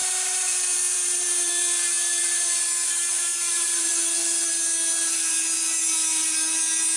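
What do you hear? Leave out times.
A few light clicks.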